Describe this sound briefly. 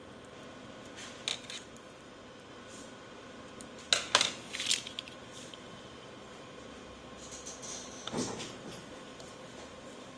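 Scattered small clicks and scrapes as fingers and a plastic pry tool work along the edge of an HP 245 G8 laptop's base cover, over a steady background hum.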